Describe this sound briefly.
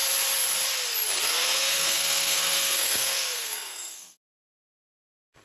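A sharp knock.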